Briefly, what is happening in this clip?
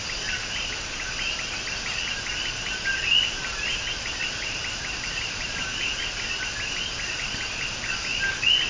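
Steady background chorus of small animals chirping, many rapid high chirps overlapping without pause.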